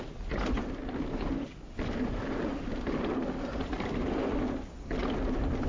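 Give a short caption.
Bicycle being ridden: a steady rumble of rolling and drivetrain noise.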